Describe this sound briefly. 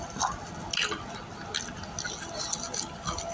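Close-up chewing and mouth smacks of a person eating fried chicken with her fingers.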